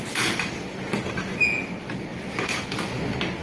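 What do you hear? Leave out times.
Hands handling the opened all-in-one computer's metal chassis and parts, giving a series of sharp clicks and knocks.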